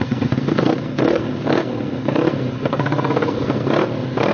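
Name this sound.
motorcycle engine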